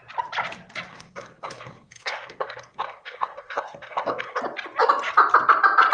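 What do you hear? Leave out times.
Chukar partridge calling.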